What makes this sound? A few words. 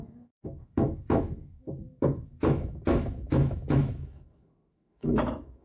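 wood knocking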